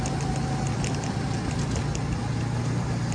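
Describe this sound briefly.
Go-kart engine running steadily under throttle, heard from the driver's seat, with a whine that drifts a little up and down in pitch over a constant low hum and a rumbling rush of noise.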